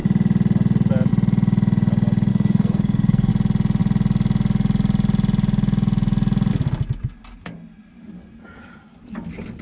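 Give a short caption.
A buggy's 150cc GY6 single-cylinder four-stroke engine runs steadily.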